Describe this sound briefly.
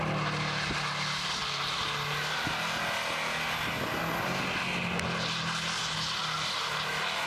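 2004 Subaru WRX STI's turbocharged flat-four engine held at high revs while the car spins donuts in snow, over a steady hiss of tires churning through snow.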